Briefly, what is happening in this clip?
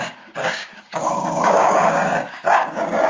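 Small dog growling in rough spells broken by short pauses.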